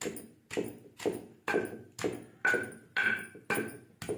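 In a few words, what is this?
mortar and pestle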